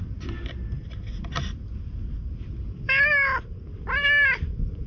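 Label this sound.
cat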